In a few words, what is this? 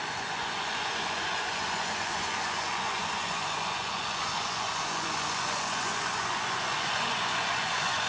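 truck engine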